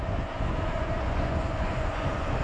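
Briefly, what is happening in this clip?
Wind buffeting the camera microphone as a bicycle rolls at speed, with a steady low rumble and a faint steady hum from the tyres on the road.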